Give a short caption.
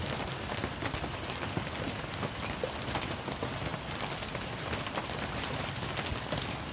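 Hailstorm: a dense, steady patter of hailstones and rain striking the lawn and garden, thick with sharp ticks of single stones.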